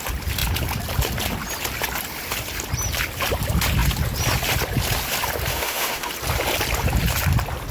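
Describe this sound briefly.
Boots wading and splashing through shin-deep muddy floodwater, over the sound of runoff running across the ground.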